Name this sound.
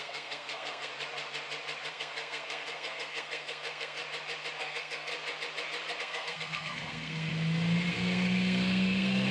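diesel truck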